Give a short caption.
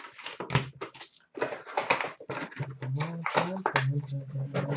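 A hobby box of trading cards being opened and its foil card packs pulled out and stacked, making crinkling and rustling of foil wrappers and cardboard.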